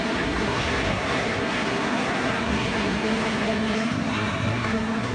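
Fully automatic hydraulic horizontal cardboard baler and its chain-plate feed conveyor running: steady machine noise with several humming tones in it, a lower hum joining about four seconds in.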